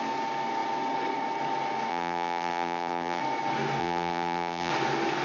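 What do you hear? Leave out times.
Vitamix E310 Explorian high-performance blender running, its motor chopping a full jar of tough leafy greens, celery and fruit into a smoothie.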